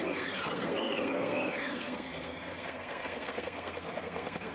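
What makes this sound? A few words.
car engine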